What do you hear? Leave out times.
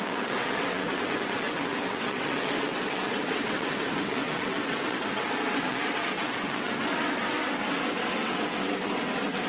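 Scania pulling truck's diesel engine running at full throttle under heavy load as it drags the pulling sled, loud and holding a steady pitch.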